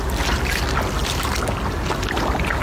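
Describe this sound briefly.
Wind rumbling on the microphone over lapping river water, with scattered light splashes and ticks as a cast net's rope is pulled in hand over hand.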